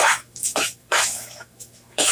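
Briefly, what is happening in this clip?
A utensil scraping and knocking inside a mixing bowl to get out the last of a thick chicken and cream cheese filling. About seven short scrapes and knocks.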